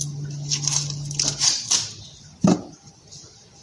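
Paper wrapper of a block of butter being torn and peeled open, a quick series of crackly rips over the first couple of seconds. A single knock follows near three seconds in.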